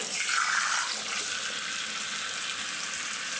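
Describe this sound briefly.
Kitchen sink sprayer running in shower mode, a steady hiss of water spraying onto a wet capuchin monkey and the stainless-steel sink basin.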